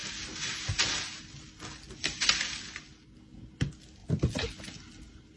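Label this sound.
cat digging litter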